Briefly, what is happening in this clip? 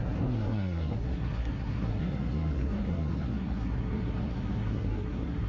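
Motorcycle engine coming off the throttle.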